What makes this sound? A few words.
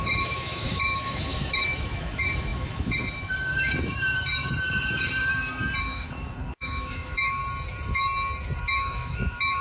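crossing bell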